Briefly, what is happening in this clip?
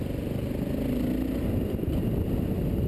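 Kawasaki KLR650's single-cylinder engine running as the motorcycle rides along at a steady pace, heard from a helmet-mounted camera, with a dense low rumble throughout.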